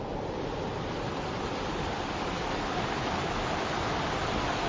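Steady rush of water from a rocky mountain stream and waterfall.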